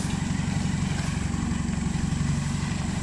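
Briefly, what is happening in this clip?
Pickup truck engine running steadily at low revs as the truck crawls slowly along.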